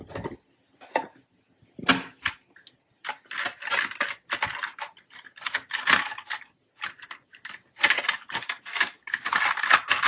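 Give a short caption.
Pens clicking and rattling against each other as they are sorted through and picked up while a thicker-tip pen is found. A few separate clicks come first.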